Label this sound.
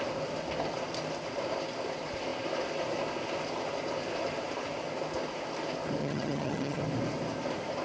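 thunder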